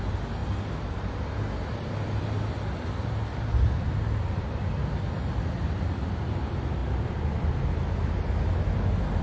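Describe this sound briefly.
Road vehicles running past: a steady engine hum and road noise.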